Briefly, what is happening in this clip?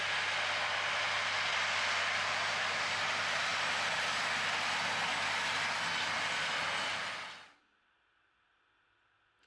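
John Deere tractor working under load pulling a field cultivator: a steady low engine hum under a broad, even rush of noise.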